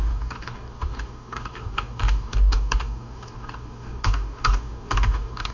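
Typing on a computer keyboard: irregular keystroke clicks at an uneven pace, with some dull low thumps among them.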